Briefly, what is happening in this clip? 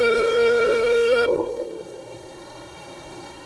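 Telephone ringback tone heard down the line while a call waits to be answered.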